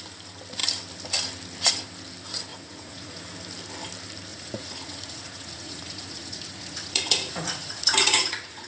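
Chopped onions frying in hot oil in a clay pot: a steady sizzle with sharp pops and crackles now and then, thickest about seven to eight seconds in, over a low steady hum.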